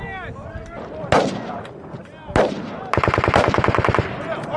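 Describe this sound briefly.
Live small-arms fire: scattered single shots and short strings of shots throughout.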